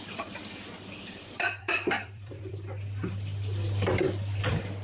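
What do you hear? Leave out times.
Plates and cups being washed by hand in a sink, clattering against each other and a stainless steel bowl as they are stacked, in a run of sharp knocks with water sloshing in between.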